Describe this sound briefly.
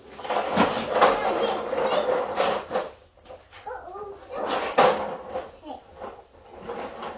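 A young child's wordless vocal sounds.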